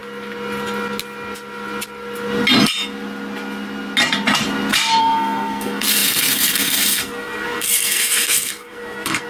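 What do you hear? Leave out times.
Steel parts clinking and knocking against a square-tube steel frame as it is assembled, the metal ringing after the knocks.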